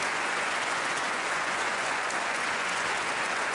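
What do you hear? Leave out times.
The last chord of a wind band dies away.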